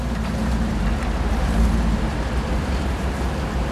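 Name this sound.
SUV engine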